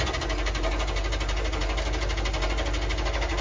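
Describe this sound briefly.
Humvee's diesel V8 running with a hard knock, heard from inside the cab: rod knock, with the engine showing almost no oil pressure.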